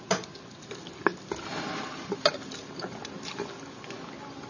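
A person chewing a mouthful of kholodets (meat aspic) close to the microphone: soft wet smacks and scattered small clicks.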